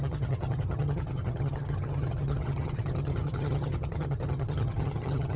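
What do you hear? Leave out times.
Twin 525-hp big-block V8 engines of a 35-foot Fountain powerboat running at idle with a steady low rumble as the boat eases away from the dock.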